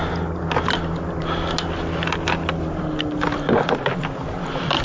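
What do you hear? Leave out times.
Scattered clicks and knocks of a fish grip and paddle against a plastic kayak while a hooked golden dorado is handled alongside.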